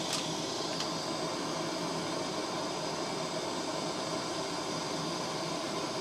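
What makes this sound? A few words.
gas torch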